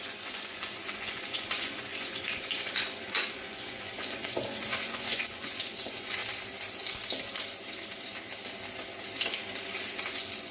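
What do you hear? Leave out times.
Chopped garlic and green chillies sizzling in hot oil in a metal kadai over a high flame, stirred with a spatula that scrapes and now and then clicks sharply against the pan.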